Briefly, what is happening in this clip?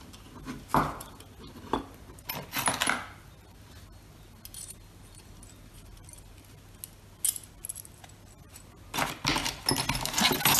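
Metal adjustable lens spanner being handled and adjusted.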